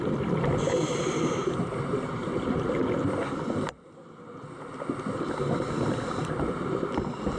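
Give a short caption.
Scuba diver's breathing recorded underwater: a steady low bubbling churn.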